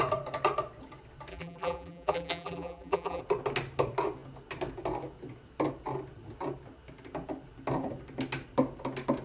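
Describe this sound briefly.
Long stirring rod clicking and knocking against the neck of a 5-gallon glass carboy while stirring cider, in rapid, uneven strokes. This is the stir that mixes the Sparkolloid fining agent and potassium metabisulfite through the cider.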